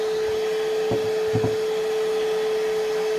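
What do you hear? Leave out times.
Evolution 18V cordless wet and dry vacuum running steadily as dust extraction for a miter saw, with a steady hum.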